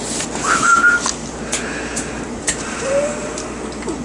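A person's short, steady whistle about a second in, a call to the dog to come. A few light clicks and a faint, short, lower tone follow near the end.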